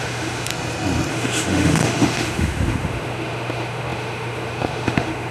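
A steady low machine hum, with a few sharp clicks and one louder knock a little over one and a half seconds in.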